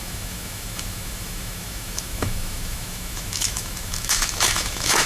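Cellophane wrapper of a trading-card cello pack crinkling and tearing as it is opened: a quick run of sharp crackles over the last two seconds, after a few faint clicks.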